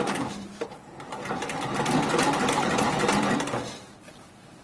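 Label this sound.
sewing machine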